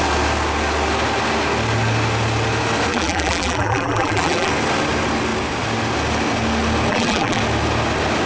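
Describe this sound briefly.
Kanto Railway KiHa diesel railcars' engines running at a station: a steady, loud low rumble whose deep note swells and shifts several times.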